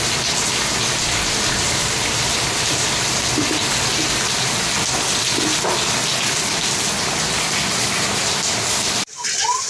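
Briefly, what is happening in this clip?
Heavy rain mixed with hail pouring down in a dense, steady hiss.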